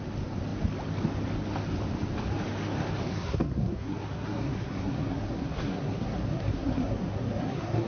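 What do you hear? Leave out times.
Steady low drone of a motorboat engine out on the water, with wind gusting across the microphone in a few surges.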